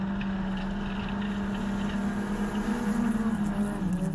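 Folkrace car's engine pulling hard under throttle as the car accelerates, heard from inside the stripped cabin. The pitch climbs slightly, then dips a little near the end.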